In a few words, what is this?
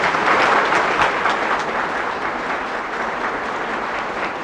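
audience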